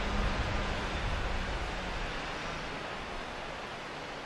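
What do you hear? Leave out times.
Outdoor roar of wind and surf.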